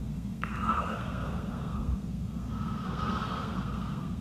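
A person's slow nasal breathing close to the microphone: two long breaths, the first starting sharply about half a second in, the second through the latter half, over a steady low hum.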